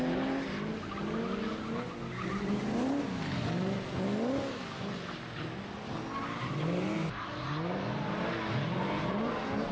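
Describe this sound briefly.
BMW 3 Series drift cars' engines revving up and down over and over as the cars slide sideways, with tyres skidding on the wet asphalt.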